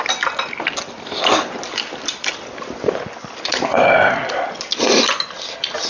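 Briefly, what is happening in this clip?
Eating sounds at a meal table: utensils clicking and clinking against bowls and dishes many times, with wet slurping of noodles and soup.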